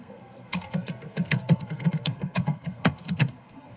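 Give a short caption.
Typing on a computer keyboard.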